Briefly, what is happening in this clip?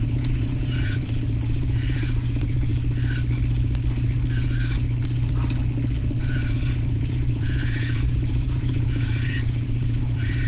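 Rod-turning motor humming steadily.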